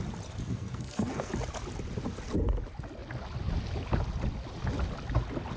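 Paddle strokes splashing and water sloshing around a paddled canoe or kayak on a river, coming irregularly, with wind rumbling on the microphone.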